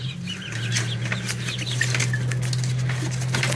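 Young chickens peeping and chirping softly in short, scattered calls, over a steady low hum.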